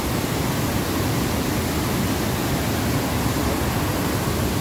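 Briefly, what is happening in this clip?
A waterfall in spate, a heavy torrent of muddy runoff water pouring over a rock ledge and rushing across the rock shelf close by: a loud, steady rush of water with no breaks.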